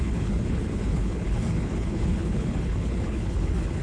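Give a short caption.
Cabin noise inside a Boeing 737-800 on final approach with flaps extended.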